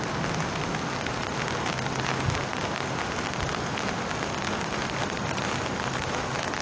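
Steady rain falling on a pond, an even hiss with many separate drop ticks scattered through it.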